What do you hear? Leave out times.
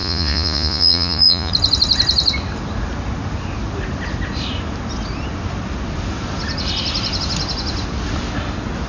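Songbirds singing in a garden.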